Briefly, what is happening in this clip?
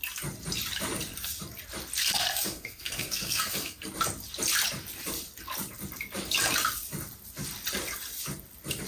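Wet clay and water swishing under hands on a pottery wheel, in irregular short strokes.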